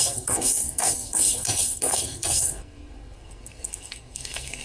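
Metal spatula stirring dry chana dal, urad dal, spices and dried red chillies being dry-roasted in an aluminium kadai: quick, repeated scraping and rattling strokes of metal on the pan with the grains shifting. The strokes stop abruptly about three seconds in, leaving only faint clicks.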